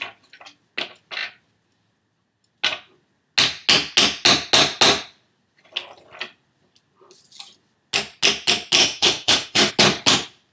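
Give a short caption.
Hammer blows on a bent copper-tube antenna element to straighten the crooked shape: a few scattered strikes.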